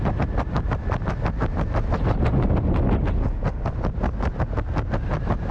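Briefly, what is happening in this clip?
Wind rushing over the microphone with a rapid, even fluttering, under an open reserve parachute after cutting away a malfunctioning main canopy.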